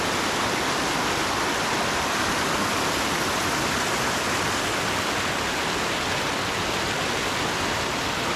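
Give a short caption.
River rapids: a steady, unbroken rush of whitewater.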